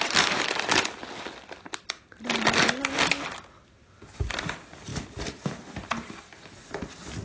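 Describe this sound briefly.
Crinkling and rustling of a plastic snack bag being handled and pulled out of a cardboard box.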